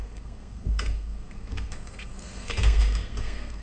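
Computer keyboard being typed on: a few separate keystrokes at a slow, uneven pace.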